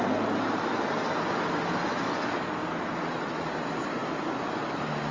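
Street traffic noise as a car that has just passed close by fades away, leaving a steady hiss of road traffic. A car engine's low hum grows in again near the end.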